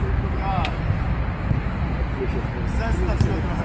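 Outdoor football match from the sideline: faint distant shouting of players over steady background noise, with two sharp thuds of the ball being kicked, about a second and a half apart.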